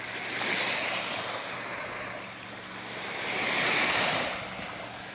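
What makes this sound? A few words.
lake waves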